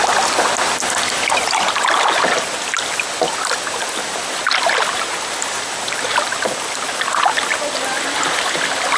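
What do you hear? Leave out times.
Kayak paddle strokes on a river: water splashing and dripping off the blade in scattered bursts.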